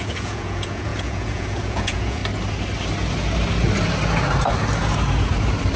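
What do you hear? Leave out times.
Angle grinder with a sanding disc grinding rust off a steel saw blade: a steady, dense hiss.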